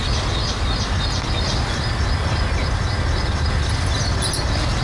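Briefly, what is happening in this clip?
Rural field ambience: a steady low rumble with small birds chirping in short, repeated high notes.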